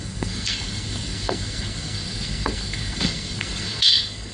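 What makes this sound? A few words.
lighter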